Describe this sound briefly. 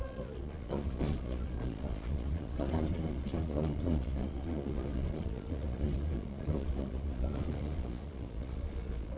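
Hankyu 7000-series electric train heard from inside the car as it pulls away and gathers speed.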